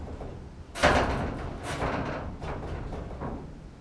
Sasino, along Chelst stream - containers
an abandoned, wrecked cargo container standing on the field. bent pieces of its body groaning in the wind. the whole structure overloaded by the gusts of wind tightens and weeps.
Poland